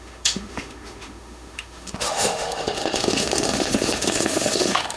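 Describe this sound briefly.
A few light clicks.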